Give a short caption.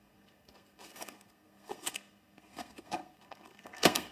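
Folding knife slitting the paper seal sticker on a cardboard camera box, with the box and knife being handled: a run of short scrapes and clicks.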